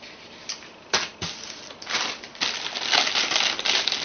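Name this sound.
plastic bag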